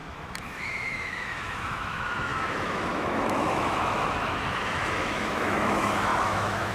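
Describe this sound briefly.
JR West 223 series electric train at a station platform.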